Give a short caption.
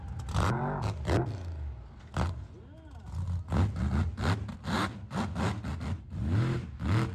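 Lifted mud truck's engine revving hard again and again as it drives a freestyle run on dirt, the revs rising and falling in quick surges.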